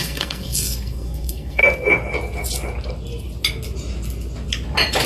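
Dishes and cutlery clinking on a dining table in small scattered knocks. About one and a half seconds in, one sharp clink rings on clearly for nearly two seconds.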